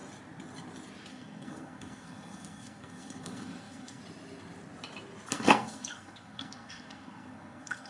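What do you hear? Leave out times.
Bread dough being started by hand in a glass mixing bowl.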